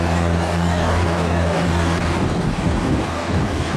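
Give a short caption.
General Electric W-26 window box fan started on high.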